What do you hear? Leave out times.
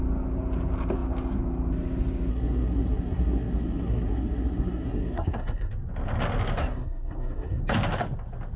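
Outboard motor on a small open fishing boat running steadily, a low drone with a constant pitch.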